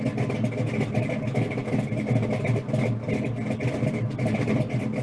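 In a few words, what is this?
car engine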